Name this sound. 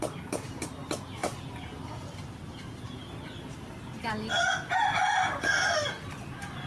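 mortar and pestle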